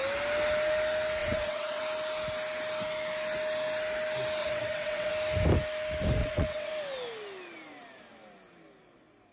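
Bolde vacuum cleaner switched on, its motor whine rising at once to a steady high pitch, with a few short knocks about five and a half seconds in. It is switched off about six and a half seconds in, and the whine falls away as the motor spins down.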